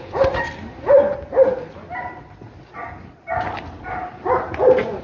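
An animal calling in a string of short, pitched yelps, about two a second, with a brief pause midway.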